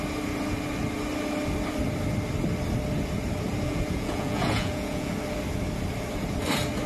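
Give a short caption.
Menzi Muck walking excavator running steadily, its engine rumble carrying a steady whine.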